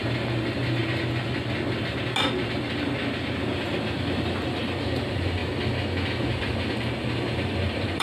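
Two sharp metallic clinks, about six seconds apart, from steel and glass kitchenware as leaf cups of batter are filled and set on a steel steamer plate, over a steady low hum.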